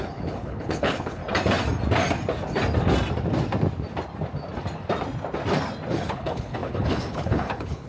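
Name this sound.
steam train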